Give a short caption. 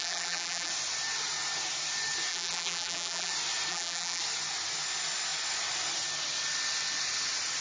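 Dyson Airwrap hot-air styler blowing, a steady rush of air with a high whine.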